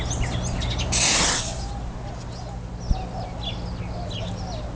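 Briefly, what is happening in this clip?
Several brief hissing whooshes of loose black powder and black powder substitutes flaring up in an open pan, between stretches of songbirds chirping in quick repeated phrases.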